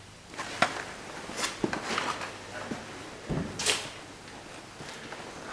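Irregular knocks, clicks and rustles, the sharpest about half a second in and a longer scraping rustle about three and a half seconds in, over a faint steady low hum.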